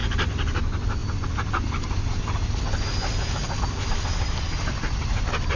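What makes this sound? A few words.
dog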